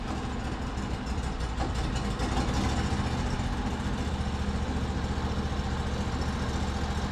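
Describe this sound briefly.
Norwood HD36 portable bandsaw mill: after a few light clicks and knocks.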